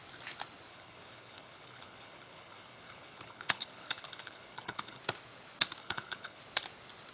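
Typing on a computer keyboard: a few keystrokes right at the start, a pause of about three seconds, then a run of uneven key clicks in the second half.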